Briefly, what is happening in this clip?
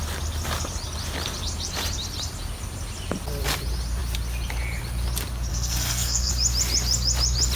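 Outdoor forest ambience: birds trill in quick high runs now and then, over a low steady hum. Light clicks and rustles come from tent poles and nylon fabric being handled while a dome tent is pitched.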